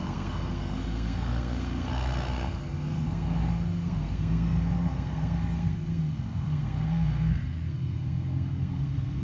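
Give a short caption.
Motor vehicle engine running steadily at a near-constant pitch.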